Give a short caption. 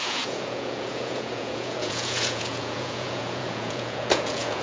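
Kitchen background noise.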